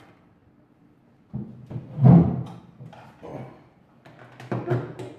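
Knocks and bumps of things being handled and set down on a wooden tabletop, an irregular run of thumps and light clatter, loudest about two seconds in.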